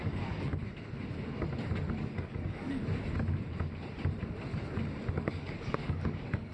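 R160B subway car running at speed, heard from inside the car: a steady rumble of wheels on rail with sharp clicks every so often.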